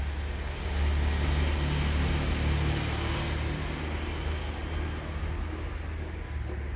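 Steady low background rumble and hiss, with a high, rapid chirping trill that comes in about halfway through and stops near the end.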